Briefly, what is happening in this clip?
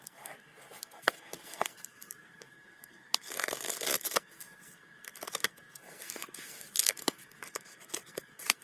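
Plastic packaging and bubble wrap handled and torn open, with irregular bursts of crinkling and tearing. In the last part only sparse small clicks are left as the album's shrink wrap is picked at with a fingernail.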